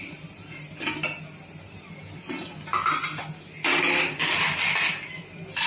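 A steel slotted ladle clinks and scrapes against a small aluminium kadai as puris are turned in hot oil. There are scattered light knocks, then a louder stretch of metal clattering about three and a half seconds in that lasts over a second.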